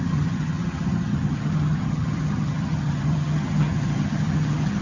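Kubota DC105X combine harvesters' diesel engines running steadily at work: a constant low drone.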